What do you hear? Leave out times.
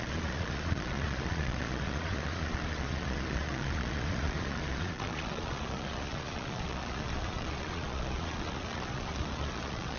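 Water gushing from a burst water main: a steady, loud rushing roar of spraying water and flowing floodwater.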